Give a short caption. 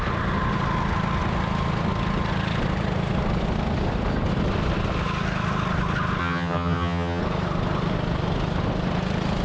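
Super kart's 18 hp engine running hard on a lap, heard from on board the kart.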